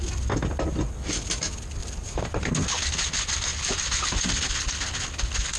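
Salt and pepper being shaken and ground by hand over raw meat: an irregular run of light clicks, taps and crackles.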